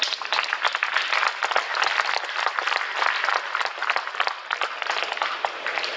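Audience applauding: a crowd's dense, steady clapping that thins out near the end.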